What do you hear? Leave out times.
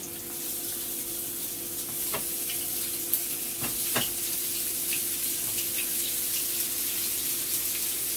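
Köfte meatballs frying in a shallow layer of oil in a pan.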